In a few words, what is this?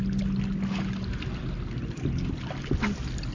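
boat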